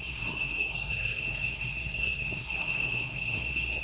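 Steady insect chorus: an unbroken, shrill drone held at a few high pitches, over a low rumble.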